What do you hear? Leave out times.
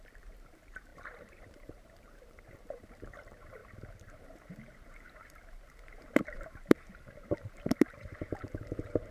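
Muffled underwater sound picked up through an action camera's waterproof housing: water sloshing and gurgling in uneven swells, with scattered sharp clicks and knocks.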